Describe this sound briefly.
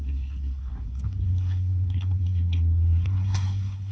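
A person chewing mouthfuls of a soft sandwich, with wet mouth clicks scattered throughout, over a low hum that swells and fades.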